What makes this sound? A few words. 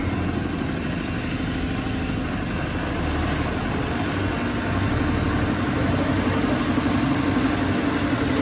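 diesel engine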